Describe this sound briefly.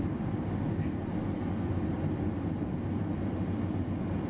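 Steady low rumble of a car driving at highway speed, tyre and wind noise without a break.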